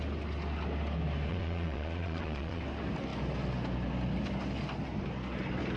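Mercedes-Benz Unimog truck engine running steadily as the truck drives along a wet, muddy track, with the engine note shifting about halfway through.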